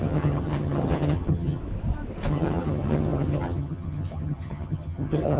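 Wind buffeting the microphone over the wash of the sea around a wooden fishing boat. A man's voice comes in briefly near the end.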